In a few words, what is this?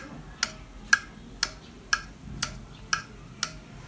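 relay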